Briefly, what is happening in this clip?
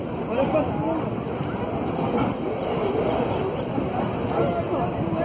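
Several people talking at once nearby, overlapping voices over a steady outdoor background noise.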